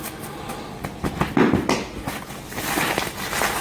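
Black plastic parcel wrapping and packing tape crinkling and crackling as the parcel is pulled open by hand, with a cluster of sharp crackles in the middle.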